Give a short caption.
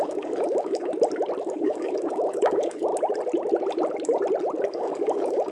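Steady, continuous bubbling water: a dense stream of small bubbles popping without pause, as in an aquarium.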